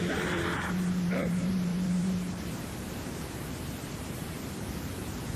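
Lo-fi cassette demo recording of heavily distorted extreme metal: a dense wall of distorted noise, with a low note held for about two seconds starting half a second in.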